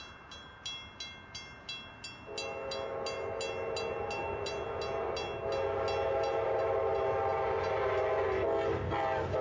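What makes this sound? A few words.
train horn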